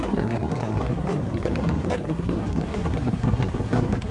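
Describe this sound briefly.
Hurricane-force wind blasting across the microphone: a loud, continuous low rumble with many short gusts.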